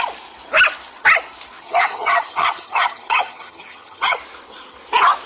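Dogs barking repeatedly, about two sharp barks a second, while harrying a king cobra.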